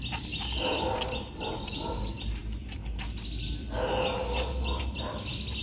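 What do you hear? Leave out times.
A baby monkey eating noodles with a metal spoon from a ceramic bowl: scattered small clinks and scrapes of the spoon.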